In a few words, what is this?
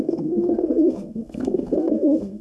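animal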